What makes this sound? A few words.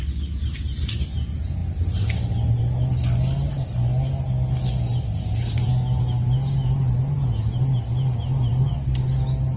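insects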